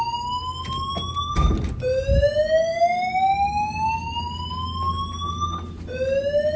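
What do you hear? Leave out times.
Fire alarm evacuation speakers of a Notifier voice-evacuation system sounding the slow whoop tone.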